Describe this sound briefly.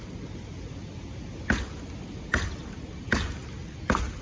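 Skachet hatchet blade on a broom-handle haft chopping into a cypress branch: about fourteen sharp blows.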